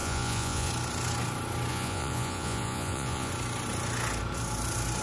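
Grex airbrush hissing steadily as it sprays paint, over the low steady hum of its small airbrush compressor.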